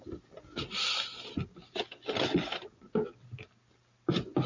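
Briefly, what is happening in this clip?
Hands handling a sheet of decoupage paper, rustling.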